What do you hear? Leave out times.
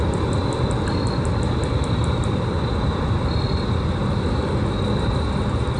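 Grasshopper stridulating.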